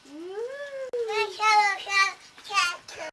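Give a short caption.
A cat meowing several times.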